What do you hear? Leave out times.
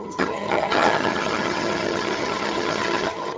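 Drill press running and cutting a hole: a steady motor whine under a dense grinding rasp that eases off briefly a few times.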